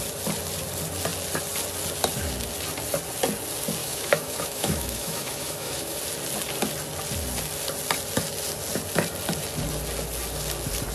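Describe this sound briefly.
Fried rice and Chinese kale sizzling in a hot pan while a spatula stirs and tosses it, with frequent short clicks and scrapes of the spatula against the pan.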